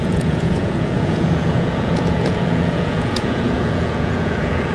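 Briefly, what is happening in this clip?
Distant jet airliner engines running at taxi power: a steady low rumble with a faint whine.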